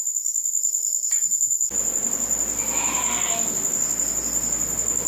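Crickets trilling steadily in a high, finely pulsing tone. About two seconds in, a soft background hiss rises underneath.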